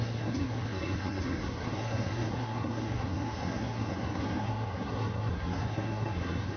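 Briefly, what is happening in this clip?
A train passing close by: a deep engine drone and the rumble of wheels on rail.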